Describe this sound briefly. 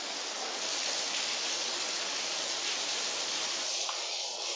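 Steady background hiss with no distinct clicks or knocks.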